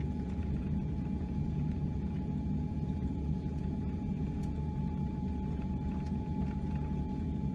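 Steady low cabin rumble of a Boeing 787-9 airliner taxiing after landing, with a thin, steady whine held through it.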